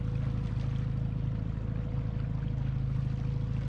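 Boat motor running steadily at trolling speed: a constant low drone with a thin, steady whine above it.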